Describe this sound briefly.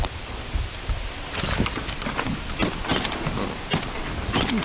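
A volley of shotgun blasts as several duck hunters fire at a flock coming in, about ten shots spread unevenly.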